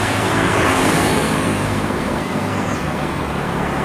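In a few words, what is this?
road traffic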